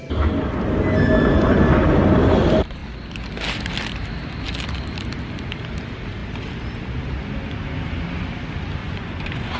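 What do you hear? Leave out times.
Outdoor wind and distant traffic noise.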